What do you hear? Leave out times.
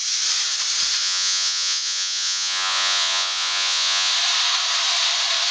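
Hot oil sizzling in a kadhai on a wood fire as spices fry.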